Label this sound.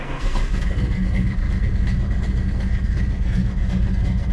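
car engine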